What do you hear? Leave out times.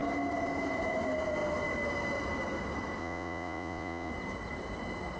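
London Overground Class 378 electric train slowing alongside the platform.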